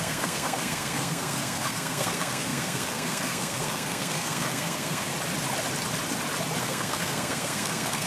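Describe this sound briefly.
Steady rushing of running water, like a flowing stream, unchanging throughout.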